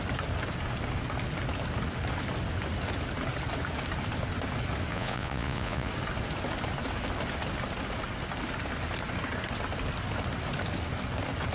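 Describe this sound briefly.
Steady rain with many small scattered drop ticks, an even hiss throughout.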